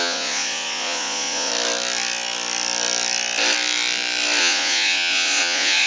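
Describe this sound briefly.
Cordless electric pet clipper running steadily as its blade shaves through a dog's heavily matted coat.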